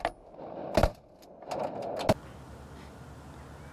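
Shotgun fired from a duck blind: about four sharp, loud shots in the first two and a half seconds, the loudest about a second in. A steady low hiss follows.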